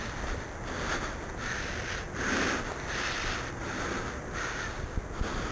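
Steady wind buffeting the camera microphone, with a couple of short, low knocks a little before the end.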